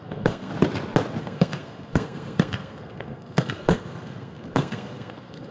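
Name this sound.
fireworks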